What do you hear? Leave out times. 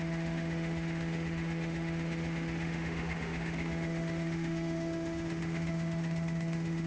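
A 10-lane facial tissue folding machine running: a loud, steady mechanical hum held at one pitch with its overtones.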